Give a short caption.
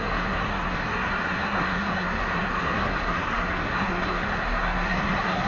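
Go-kart engine heard from the driver's seat, running hard down the straight.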